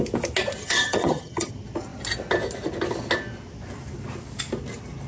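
Metal exhaust hanger removal tool clinking and scraping against the exhaust pipe and hanger rod while prying off a rubber exhaust hanger. A quick run of sharp clinks comes over the first second and a half, then softer clicks and rubbing, and one more clink near the end.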